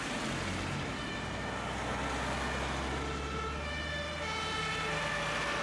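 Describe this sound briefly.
German two-tone emergency-vehicle horns (Martinshorn) sounding their alternating high and low notes, at least two of them overlapping, as vehicles on a call drive by. A vehicle engine and road noise are heard first.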